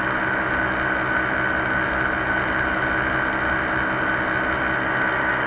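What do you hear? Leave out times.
Paramotor engine and propeller running steadily in flight, holding one even pitch throughout.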